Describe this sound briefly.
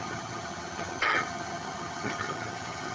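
A metal ladle knocking and scraping against the side of a large metal cooking pot while stirring curry.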